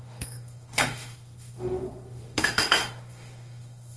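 Metal kitchen utensils and dishes clinking and knocking: a sharp clink about a second in, then a quick cluster of clinks near the three-second mark, over a steady low hum.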